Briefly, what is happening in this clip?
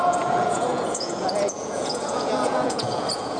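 Fencing footwork thudding on a metal piste and scattered sharp clicks of épée blades, over continuous chatter from many voices echoing in a large hall.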